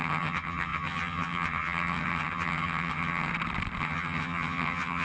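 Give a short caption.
Race car engine running hard, heard from a camera mounted on the car, its pitch falling and rising several times with throttle and gear changes. A constant rushing noise of wind and tyres on the wet track runs underneath.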